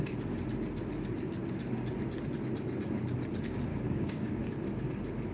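Grooming scissors snipping a Shih Tzu's hair around the muzzle: a rapid, faint run of quick snips.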